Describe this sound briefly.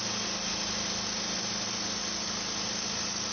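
DOFF superheated-steam cleaner running: a steady machine hum under a high, constant hiss of steam jetting from the lance onto stone and brick.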